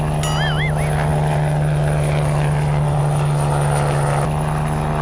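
Helicopter sound: a loud, steady drone of rotor and engine with a high whine over it. A brief warbling whistle sounds about half a second in.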